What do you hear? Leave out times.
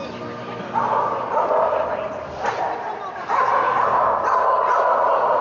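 Dogs barking at an agility trial.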